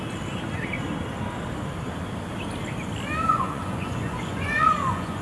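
Indian peafowl giving two short, cat-like mewing calls about a second and a half apart, each rising and then falling in pitch, over a steady low background noise.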